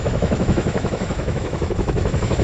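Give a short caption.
RAF Boeing CH-47 Chinook tandem-rotor helicopter flying slowly with a heavy load slung under its centre hook: deep, steady rotor noise with a constant high turbine whine over it.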